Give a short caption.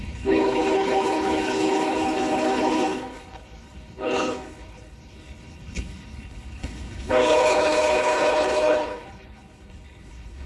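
CSX diesel freight locomotive's multi-note air horn sounding the grade-crossing signal of long, long, short, long, over the low rumble of the approaching train.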